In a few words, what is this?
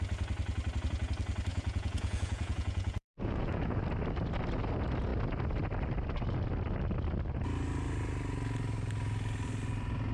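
motorcycle engine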